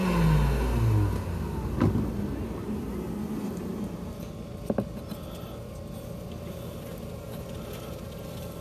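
A motor vehicle passing by, its engine note falling steadily in pitch as it fades away. Two sharp clicks follow, a few seconds apart, over a steady low background.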